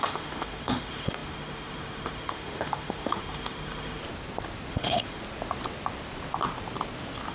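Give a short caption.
Husky chewing a rib bone: irregular sharp clicks and cracks of teeth on bone.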